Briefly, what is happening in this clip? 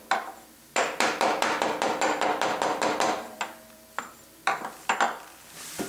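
Rubber mallet tapping a socket to drive a new countershaft seal into a KTM 250 SX engine case.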